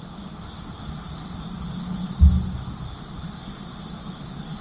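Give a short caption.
Steady high-pitched insect chorus, with four dull low thumps spread through it.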